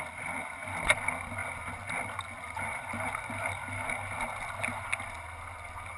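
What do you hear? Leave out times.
Model boat's motors and propellers running steadily, heard from a camera mounted on the boat's deck, with small waves slapping and splashing against the hull.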